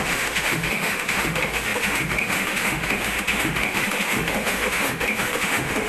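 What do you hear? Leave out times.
An old tug boat's slow-turning diesel engine running steadily, with an even, regular mechanical beat from its open valve gear and rocker arms.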